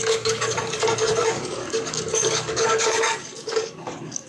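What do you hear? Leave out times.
Rapid scraping strokes of a small metal tool on the switch contacts under a rice cooker's heating plate, cleaning the dirt off them.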